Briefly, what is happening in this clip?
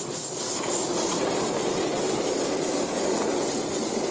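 7¼-inch gauge miniature steam locomotive approaching and passing, its steam hissing and growing louder.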